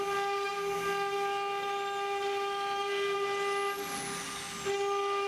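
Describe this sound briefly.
STYLECNC STM1325 wood CNC router's 3.0 kW spindle whining at a steady high pitch as it engraves a figure into a wood board.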